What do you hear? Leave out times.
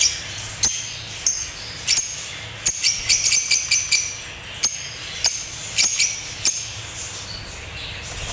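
Caged Fischer's lovebirds giving short, shrill chirps, many in quick runs.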